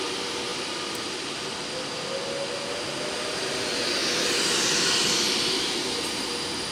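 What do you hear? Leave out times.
Class 390 Pendolino electric train moving past along the platform: a steady electric whine over wheel and rail noise.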